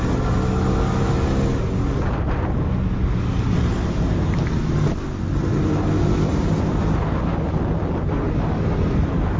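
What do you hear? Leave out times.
Yamaha RX 135's two-stroke single-cylinder engine running under way, its pitch rising and falling with the throttle.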